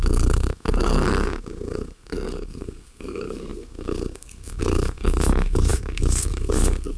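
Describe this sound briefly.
Domestic cat purring, a continuous low pulsing purr that swells louder now and then.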